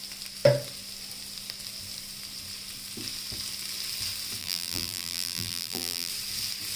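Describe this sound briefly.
Chopped vegetables sizzling in oil in a non-stick frying pan while a wooden spatula stirs and scrapes through them.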